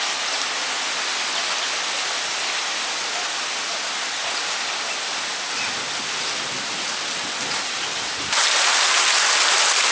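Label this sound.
rain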